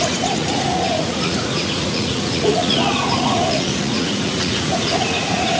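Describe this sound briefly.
Outdoor bird ambience: a bird repeats a short call steadily.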